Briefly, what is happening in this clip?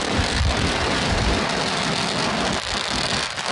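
Steady rumble and crackle of Starship's Raptor rocket engines firing during ascent.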